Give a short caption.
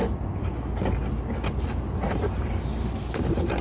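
Goats eating from a clear plastic tub: irregular knocks and clatter as their muzzles push against the plastic, over a steady low hum.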